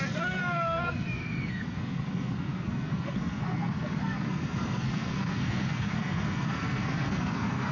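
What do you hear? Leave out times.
Modified pulling tractor's engine running hard under full load as it drags a weight-transfer sled: a loud, steady engine noise.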